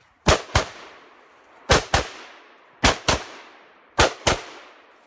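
Rifle shots fired in four quick pairs, eight shots in all, the pairs about a second apart, each shot trailing off in echo.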